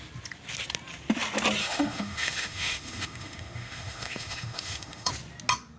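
Light metal clinks and taps as a stainless steel wire is worked in a hole in a steel bar, being bent into a handmade fishing hook. The taps are scattered, and one sharp clink near the end is the loudest.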